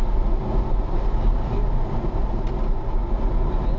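Car engine and road noise heard inside the cabin: a steady low rumble at part throttle in fourth gear, around 2,500 rpm, with the revs easing slightly as the car slows through a corner.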